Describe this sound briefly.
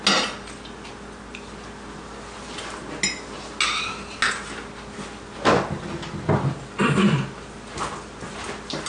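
Metal chopsticks and spoons clinking and tapping against ceramic bowls and plates during a meal: scattered, irregular clinks, some ringing briefly, over a faint steady hum.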